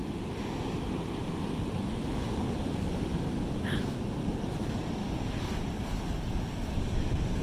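Ocean surf washing up a coarse-sand beach and breaking against a rock, with wind rumbling on the microphone. The surf grows a little louder near the end as a wave crashes on the rock.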